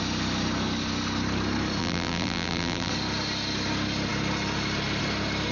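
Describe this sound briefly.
Small gasoline engine on a wheeled ice saw running steadily, driving a large circular blade that cuts a groove through lake ice to harvest ice blocks.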